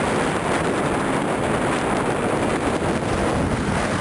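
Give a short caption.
Loud, steady wind noise buffeting the microphone of a camera riding along on a moving bicycle.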